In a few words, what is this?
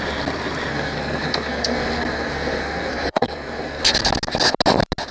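outboard motor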